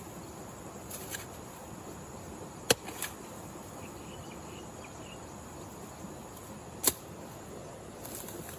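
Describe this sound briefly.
A hoe's blade striking into damp soil as it is dug over.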